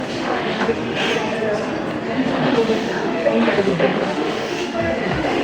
Soundscapes > Indoors
Dutch crowd busy internal walla ZIMIHC cafe 11-10-2025. Recorded with iPhone 16 stereo microphones.
Busy walla of Dutch people near a bar/cafe. Some kitchenware sounds.